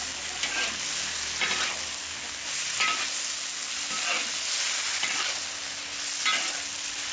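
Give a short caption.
Tofu sizzling in sauce in a large iron wok, with a spatula scraping and stirring it in many short strokes.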